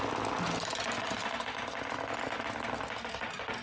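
Small wind-up clockwork robot toy running after being wound, its spring mechanism and legs making a rapid, continuous clatter on a wooden tabletop that slowly gets quieter as the spring runs down.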